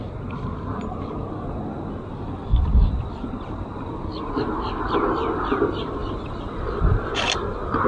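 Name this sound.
birds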